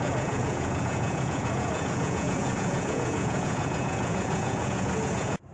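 Loud, steady din of a busy fairground: indistinct voices over a continuous mechanical hum. It starts and cuts off abruptly.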